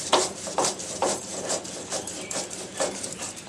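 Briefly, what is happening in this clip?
A stone grinding roller (nora) is worked back and forth on a flat stone slab (sil), grinding a wet paste.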